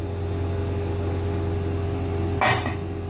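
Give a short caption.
Stainless steel lids and plates being set down over steel bowls.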